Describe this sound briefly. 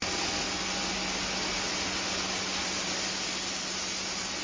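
High-speed router spindle on a Panasonic six-axis robot, running steadily as it trims a moulded plastic part, with a steady low hum beneath.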